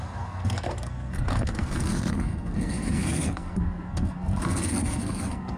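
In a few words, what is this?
handling noise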